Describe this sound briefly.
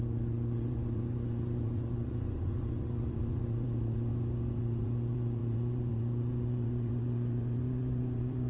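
Kawasaki ZX-9R's inline-four engine under way, with wind rush on the helmet camera.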